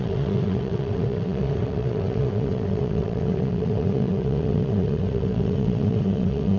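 Steady low rumble of the Ford Puma Rally1's turbocharged 1.6-litre EcoBoost engine idling, with a faint click near the end.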